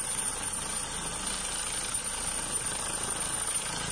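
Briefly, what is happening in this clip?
Helicopter hovering close by, its rotor and turbines running steadily with a constant high whine.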